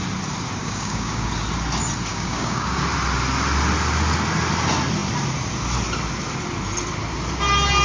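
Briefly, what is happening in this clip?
Road traffic on a busy street.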